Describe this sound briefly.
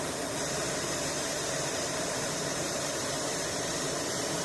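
Pilatus PC-12 NG's single Pratt & Whitney Canada PT6A-67P turboprop running steadily while the aircraft stands parked, propeller turning, a loud even whine and rush of air.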